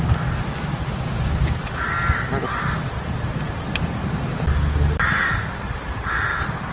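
Crows cawing faintly: a pair of calls about two seconds in, and two more a little after five seconds, over a low steady rumble.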